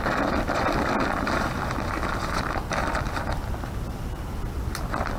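Fabric of a LiteAF Curve 46 backpack and the teal bag inside it rustling and crinkling as the pack is closed by hand, with a few sharp clicks near the end.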